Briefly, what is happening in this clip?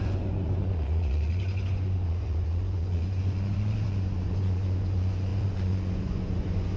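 Steady low rumble of city street traffic and moving-air noise heard from a bicycle riding along the street, with no sharp events.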